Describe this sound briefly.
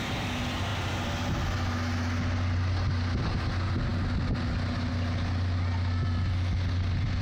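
Passenger coaches of a steam-hauled train rolling past at low speed, with a steady rushing rumble of wheels on rails and a constant low hum underneath.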